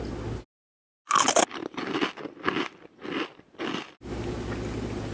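A bite into a chocolate-glazed mint cookie donut: one loud crunch about a second in, then about five quieter chewing sounds. The room's background hum drops out during the bite and chewing and comes back near the end.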